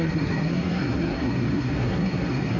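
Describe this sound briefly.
Boeing 787-9 cabin noise while taxiing: a steady low hum of the jet engines and cabin air, with faint steady high-pitched whines above it. It stays even throughout.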